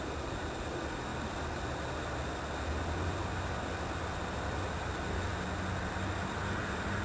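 Steady, distant low rumble with a faint low hum that swells slightly mid-way, under light wind noise on the microphone.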